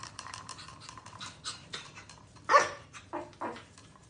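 A small long-haired dog gives one loud bark and then two shorter ones near the end, after a run of short clicking and rustling sounds.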